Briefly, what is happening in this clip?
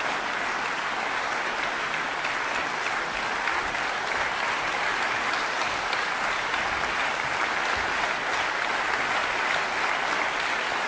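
Concert-hall audience applauding, a steady, unbroken ovation.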